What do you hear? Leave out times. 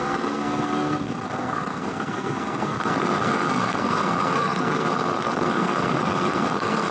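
Motorcycle engine accelerating through the gears.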